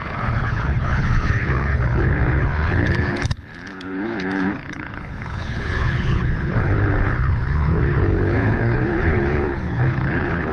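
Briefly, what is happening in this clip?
Yamaha YZ250F single-cylinder four-stroke motocross engine under hard riding, revving up and down again and again as the throttle is worked through the corners and jumps.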